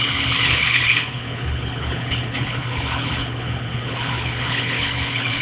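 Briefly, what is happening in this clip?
Band saw running with a steady motor hum while its blade cuts through a wooden board, the rasping cutting noise swelling and easing as the wood is fed and turned.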